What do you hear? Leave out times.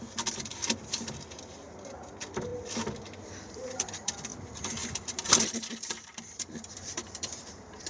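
Domestic pigeon slapping its wings at a hand reaching into its wooden nest box: irregular sharp wing slaps and brief flurries of flapping feathers with scuffing on the wood, in several bursts.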